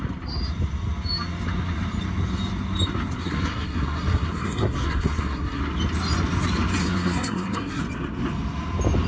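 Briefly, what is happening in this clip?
Bulldozer's heavy diesel engine running under load, its note swelling and easing as it pushes, with scattered clicks and clatter.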